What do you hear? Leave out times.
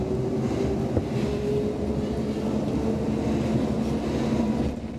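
Roslagsbanan X10p electric commuter train running, heard from inside the carriage: a steady rumble of wheels on rails, with a thin whine slowly rising in pitch.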